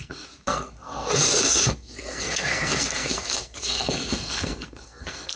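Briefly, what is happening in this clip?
A person eating, chewing rice vermicelli noodles and crunchy shredded cabbage in uneven bursts, with now and then a slurp as noodles are sucked in from chopsticks.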